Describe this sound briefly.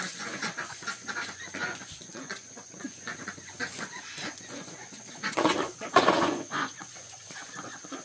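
Farmyard poultry calling.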